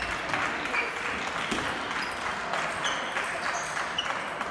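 Applause: a steady patter of clapping that fades near the end, with a few short, high squeaks over it.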